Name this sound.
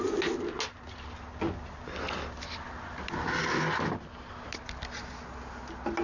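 pouring liquid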